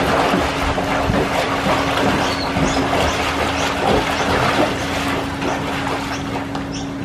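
A swimmer doing front crawl in a swimming pool, arm strokes and kicks splashing the water continuously. A steady low hum runs underneath.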